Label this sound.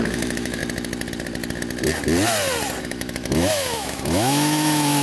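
chainsaw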